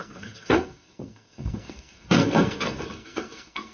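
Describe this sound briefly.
Vinegar poured into a plastic cup, with knocks and clatter of cups and bottles handled on a hard counter. There are two loud moments.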